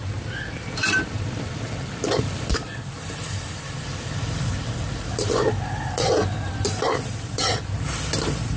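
Chicken, pork and long-bean adobo sizzling in an aluminium wok while a metal spatula stirs it. The spatula scrapes and knocks against the pan about eight times, irregularly, over a faint steady sizzle.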